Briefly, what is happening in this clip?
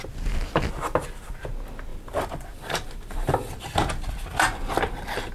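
Plastic housing of a Makita DX01 dust extraction unit being pried apart by hand: a string of light clicks and creaks.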